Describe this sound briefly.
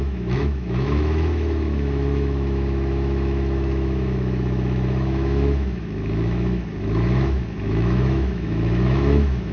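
Ford Escort mk4 Express 1.8 diesel engine's first start after 22 years standing.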